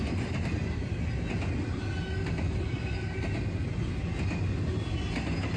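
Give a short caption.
BNSF double-stack intermodal freight train rolling past at speed: a steady, heavy low rumble of the cars and wheels on the rails, with occasional faint high-pitched tones over it.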